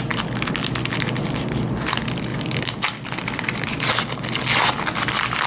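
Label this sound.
foil wrapper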